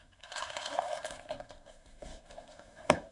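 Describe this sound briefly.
Metal whisk stirring thick cake batter in a plastic mixing bowl.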